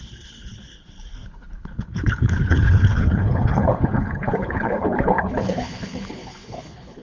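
Scuba diver breathing underwater through a regulator: a steady hiss of inhalation, then exhaled bubbles gurgling out for about three seconds, then a second inhalation hiss near the end.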